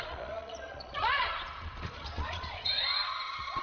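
Indoor volleyball rally: the ball struck in play, with short high-pitched chirps about a second in and a longer held squeal near the end, typical of players' shoes squeaking on the court, over players' calls.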